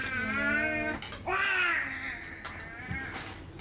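A toddler crying in long, drawn-out wavering wails, about three of them, the last one weaker.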